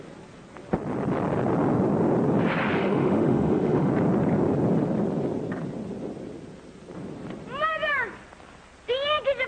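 A distant boom about a second in, followed by a long rolling rumble that swells and fades away over about six seconds, like far-off thunder or gunfire.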